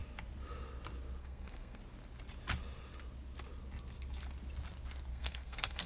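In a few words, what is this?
laptop handling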